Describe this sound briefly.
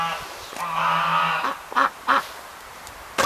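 Ducks quacking: two drawn-out calls.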